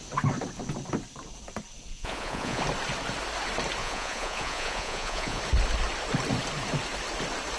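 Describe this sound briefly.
Wilderness Systems kayak and paddle knocking and scraping in short, irregular strokes as the kayak is paddled through a jam of fallen logs on a small creek.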